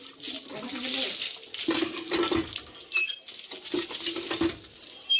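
Water gushing from the spout of a cast-iron hand-pump tubewell onto a concrete platform. The handle is worked in strokes about every two seconds, each one bringing a surge, with a couple of sharp metallic clinks. The pump is drawing water again after its check valve was replaced and it was primed.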